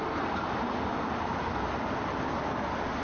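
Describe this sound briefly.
A city tram running along the street: a steady rumble of steel wheels on rails.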